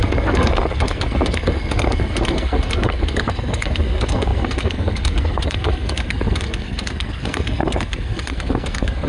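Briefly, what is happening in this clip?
Hooves of a horse pulling a two-wheeled racing cart, clip-clopping rapidly on an asphalt road as a quick, continuous run of sharp clacks over a steady low rumble.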